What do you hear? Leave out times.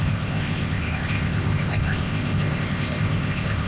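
Minibus engine and road noise heard from inside the passenger cabin while riding.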